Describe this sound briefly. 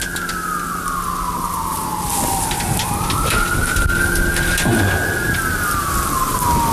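Emergency vehicle siren on a slow wail.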